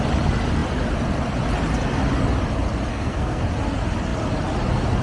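Steady road-traffic noise from passing cars, a continuous low rumble with no single vehicle standing out.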